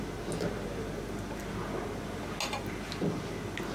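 Metal spoon stirring thick soup in a ceramic bowl, with a few light clinks of the spoon against the bowl, the clearest about two and a half seconds in.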